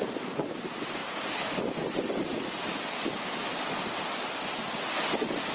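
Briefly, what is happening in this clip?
Strong Foehn wind buffeting the microphone in gusts, over lake waves breaking and splashing against the rocky shore.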